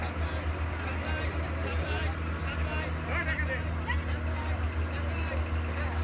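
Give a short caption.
Diesel engine of a tracked hydraulic excavator running with a steady deep drone as the machine creeps forward.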